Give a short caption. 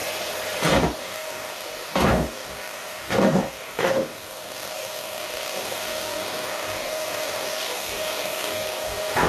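Canister vacuum cleaner running steadily with a faint constant hum, while a booted foot stomps on the wooden floor several times.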